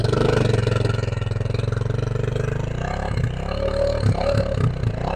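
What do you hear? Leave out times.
KTM motorcycle engine revving.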